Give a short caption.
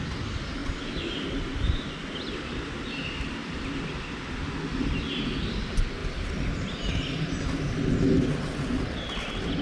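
Woodland ambience: birds chirping sporadically in the distance over a low rumbling background.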